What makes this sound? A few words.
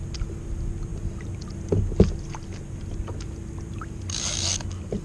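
kayak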